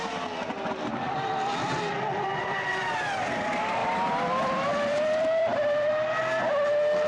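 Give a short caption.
A 2004 Formula One car's V10 engine at racing speed.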